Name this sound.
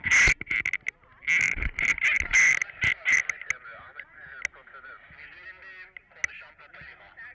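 balloon burner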